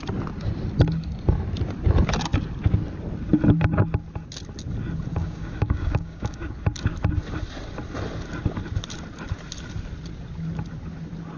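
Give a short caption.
Water splashing and slapping at the foot of a concrete breakwater as a hooked black sea bream is played and netted, with knocks from handling the rod and landing net. A steady low hum comes and goes underneath.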